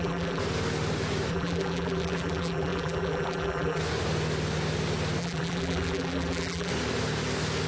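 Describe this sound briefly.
A tow boat's engine runs at a steady drone over the rush of water and wind.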